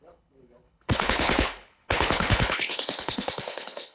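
Oxygen-propane simfire prop machine gun firing: a short burst of rapid bangs about a second in, then a longer burst of about two seconds that cuts off sharply. The gun runs on ignited propane and oxygen, not blanks.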